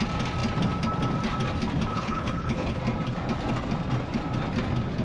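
1917 Fowler BB steam ploughing engine running, with a quick, even clatter of about five beats a second over a low rumble.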